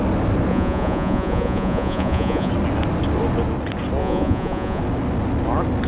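Atlas V rocket's RD-180 kerosene–liquid-oxygen main engine at full thrust during liftoff and early climb: a steady, deep rumble with no break.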